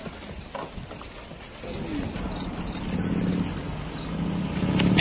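Outdoor ambience with a vehicle engine humming steadily, growing louder from about halfway through as it draws near.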